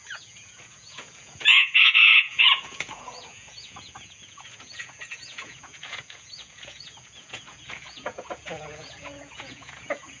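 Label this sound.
rooster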